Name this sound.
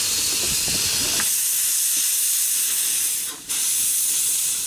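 steam locomotive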